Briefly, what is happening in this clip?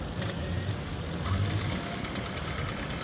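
Boat engine running steadily at low speed.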